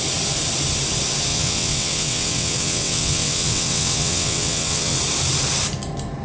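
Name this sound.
airbrush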